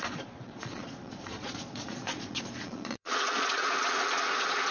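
Kitchen knife slicing a banana flower on a wooden chopping board: quick irregular taps of the blade against the wood. About three seconds in, after a cut, chicken pieces deep-frying in a pan of oil give a steady sizzle.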